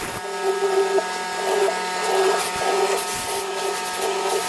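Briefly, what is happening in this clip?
Bench hollow-chisel mortiser's electric motor running with a steady whine while its square chisel and auger are plunged into a wooden beam.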